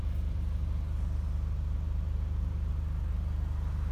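Scania Omnidekka double-decker bus's diesel engine running steadily while the bus is under way, a low drone heard from inside the upper deck.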